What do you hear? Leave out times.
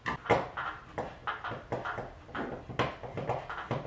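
Screwdriver tightening the mounting screws of a plastic smoke-detector base.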